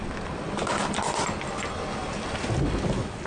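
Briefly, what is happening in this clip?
Hard plastic cracking and crunching under a car tyre.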